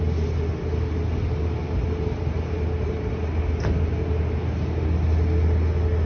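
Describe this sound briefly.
Steady low rumble with a constant hum over it, the urban background drone of traffic and building machinery.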